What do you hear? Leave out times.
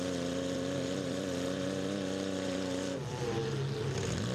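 Demolition derby car's engine, heard close up from on board, running hard and revving up and down as the car drives. Its pitch drops and climbs again several times.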